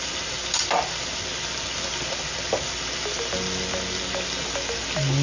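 Diced chicken, tomato and onion sizzling steadily in a stainless steel pan, with two sharp clicks about half a second in.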